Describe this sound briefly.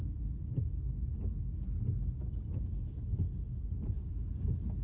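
Steady low rumble of a car driving on a wet road, heard from inside the cabin.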